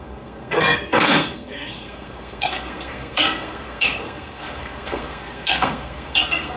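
Pan lid and cooking utensil clattering and clinking against a pan: a loud double clatter about a second in, then single sharp clinks roughly every second.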